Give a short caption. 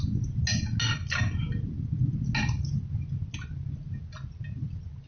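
A metal spoon clinking against a glass dish of lobster bisque: about six sharp clinks.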